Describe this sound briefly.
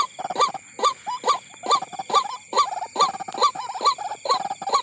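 White-breasted waterhens calling: a long run of repeated short 'ruak' notes.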